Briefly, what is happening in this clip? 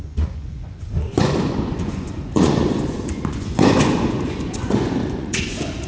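Tennis rallies on an indoor hard court: repeated sharp hits of the ball off racquet strings and its bounces on the court, each ringing briefly in the echo of the enclosed hall.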